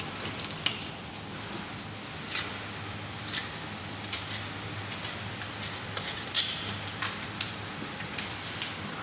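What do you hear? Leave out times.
Butcher's boning knife cutting through a beef shoulder: irregular sharp clicks and short scrapes as the blade works against bone, over a faint steady low hum.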